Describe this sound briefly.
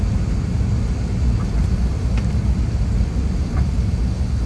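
Steady low roar of cabin noise inside an Airbus A380 airliner descending toward landing: the rush of air and the engines through the fuselage.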